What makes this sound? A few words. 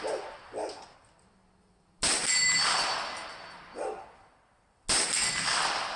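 gunshot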